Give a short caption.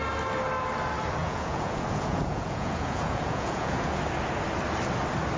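Steady road traffic noise from passing cars on a busy multi-lane road.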